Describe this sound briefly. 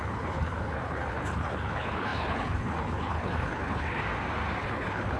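Steady hum of road traffic, with a few gentle swells as vehicles pass.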